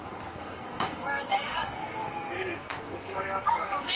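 A plastic bat hitting a piñata: one sharp whack about a second in, then a lighter knock near three seconds.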